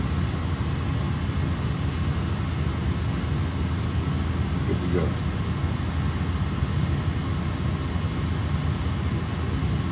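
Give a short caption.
Steady low mechanical hum of a running motor, unchanging throughout.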